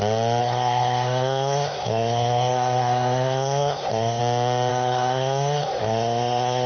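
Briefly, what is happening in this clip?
Two-stroke chainsaw ripping lengthwise along a log.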